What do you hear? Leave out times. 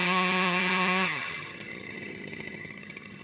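Stihl chainsaw idling.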